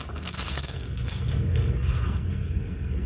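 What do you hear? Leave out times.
Clear plastic sleeve crinkling and rustling as a paper notebook is slid out of it and handled, with scattered sharp crackles.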